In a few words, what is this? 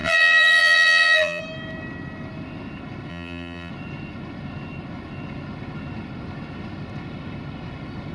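train horn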